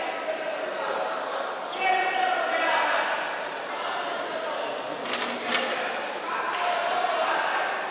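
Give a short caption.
Indistinct voices echoing in a large sports hall: talk and calls from people around a judo mat, rising and falling, with a steady background of hall noise.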